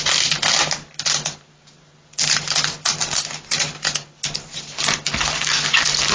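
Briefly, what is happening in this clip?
Trading cards being handled and a foil booster-pack wrapper crinkling, in several bursts of clicking, crinkly rustle broken by short pauses.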